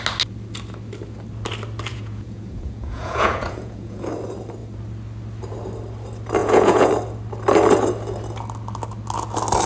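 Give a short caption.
Small plastic and pearl beads rattling and clattering as they are shaken from containers and dropped into a glass dish of slime, with clicks from small plastic containers being opened. The sound comes in separate bursts, some a fast run of ticks.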